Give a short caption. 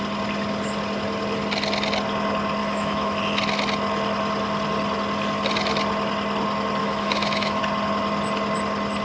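A female brambling bathing in a shallow pool.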